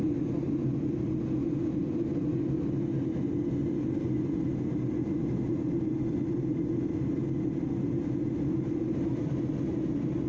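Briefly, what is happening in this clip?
Jet airliner cabin noise in flight: a steady, loud, low drone from the engines and the air rushing past the fuselage, heard from a window seat.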